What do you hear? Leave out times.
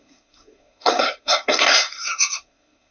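Steel spoon clinking and scraping against steel vessels while sesame powder is spooned onto rice.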